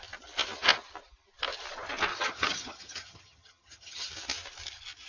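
Paper rustling as the pages of a model kit's instruction manual are handled and turned, with a few sharp crackles among them.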